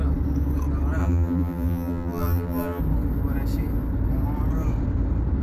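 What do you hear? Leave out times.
Steady low rumble of a car driving, heard from inside the cabin, with muffled, indistinct voices now and then.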